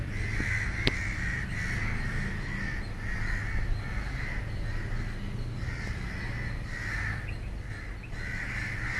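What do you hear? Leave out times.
Crows cawing over and over in harsh, overlapping stretches, above a low steady rumble.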